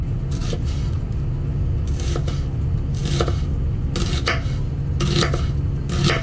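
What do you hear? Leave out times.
Chef's knife slicing a red onion into thin strips on a wooden cutting board.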